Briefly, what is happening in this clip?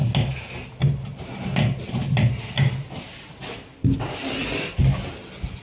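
Handling noise on a washing machine's panel.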